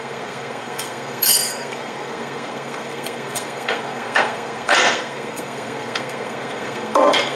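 A wrench and steel hardware clinking against the steering rack and its mounting as the rack is fitted back in place: a sharp metallic clink about one and a half seconds in, three more between four and five seconds, and a short clatter near the end.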